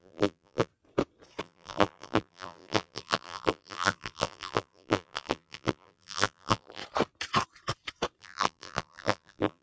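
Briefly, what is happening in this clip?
Close-miked crunching and chewing of crushed white ice: a rapid, uneven run of sharp crunches.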